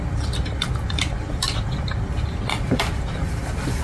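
A person chewing a mouthful of noodles, with a few short scattered mouth clicks and smacks over a low steady hum.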